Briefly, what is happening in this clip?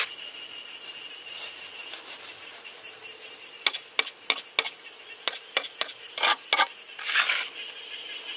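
Insects shrilling steadily on high tones.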